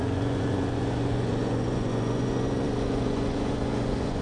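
Yamaha Ténéré 700's parallel-twin motorcycle engine running at a steady, even pitch while the bike rolls along gently at low speed.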